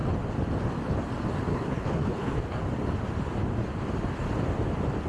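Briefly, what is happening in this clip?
Steady road noise of a car driving along a paved road: a low, even rumble of tyres and wind.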